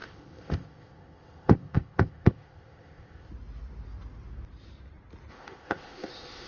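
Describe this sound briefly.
Sharp plastic-and-upholstery knocks from a Volvo V90 Cross Country's rear seatback as its release tab is pulled and the backrest is folded flat.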